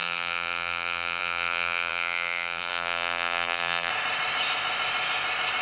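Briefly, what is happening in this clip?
Simulated diesel truck engine from a 1/14-scale Tamiya King Hauler RC truck's sound unit, played through its small speaker.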